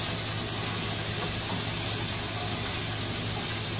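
Shredded vegetables sizzling in a large frying pan as they are stirred with a spatula, a steady hiss over a low hum.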